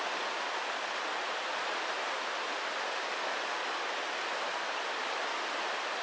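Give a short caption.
The Black River rushing over rocks in rapids: a steady noise of flowing water.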